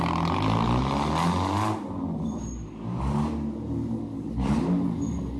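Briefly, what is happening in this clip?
Hatchback car engine revving up several times, the pitch climbing and dropping back as the car pulls in.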